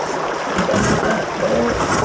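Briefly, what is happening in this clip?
Steady rush of a shallow stream over stones, with scattered splashes and knocks as a gold sluice's metal riffle insert is rinsed and shaken out in a bucket of water during a clean-up.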